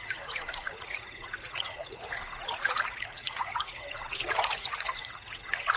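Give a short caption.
Shallow river water trickling and babbling continuously over stones, with a steady, rapidly pulsing high-pitched trill of night insects running over it.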